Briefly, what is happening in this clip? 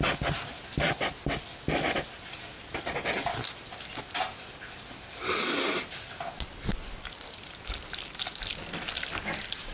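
Felt-tip marker writing on a cardboard shipping box.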